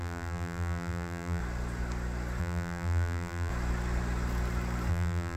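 Aquarium air pump running the tank's sponge filters: a steady low hum with an even hiss underneath.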